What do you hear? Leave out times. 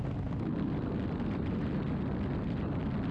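BMW R nineT's boxer-twin engine running on the move, largely buried under a loud, steady rush of wind buffeting the microphone; early on the engine note rises slightly as the bike accelerates.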